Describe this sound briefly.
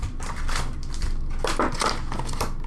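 Upper Deck hockey card packs and their cardboard box being torn open and handled.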